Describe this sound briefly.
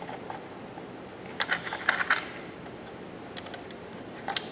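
Small plastic wrestling action figures being handled and set down in a toy ring: scattered light clicks and taps.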